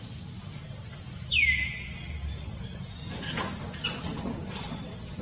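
A single high animal call about one and a half seconds in that drops sharply in pitch and then holds steady for about a second, over a faint, steady high insect drone.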